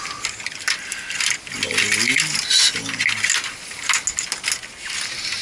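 Irregular sharp clicks and light metallic rattles of wires and spade connectors being handled and pushed onto a water-source heat pump's control board.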